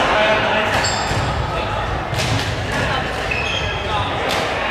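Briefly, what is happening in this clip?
Badminton rackets hitting shuttlecocks, many sharp cracks from this and neighbouring courts, with sneakers squeaking on the wooden floor, echoing in a large hall. Voices chatter throughout.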